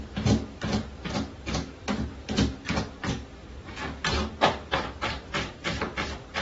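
A cat digging in cat litter inside a hooded litter box: a steady run of short scraping strokes, about three a second.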